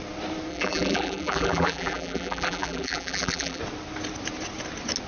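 Light metallic clicks and knocks of a cast-aluminium camshaft bearing housing being handled and set down over the studs of a VAZ-2111 8-valve cylinder head. A cluster of knocks and a short scrape comes about one and a half seconds in, followed by a few scattered clicks.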